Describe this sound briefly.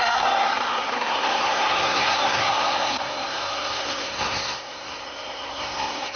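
Evolution metal-cutting chop saw cutting through rectangular steel tube.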